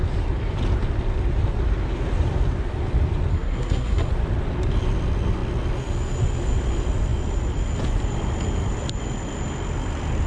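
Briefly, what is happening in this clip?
Steady wind and road rumble from a gravel bike riding along town streets, picked up by a handlebar-mounted action camera, with passing car traffic.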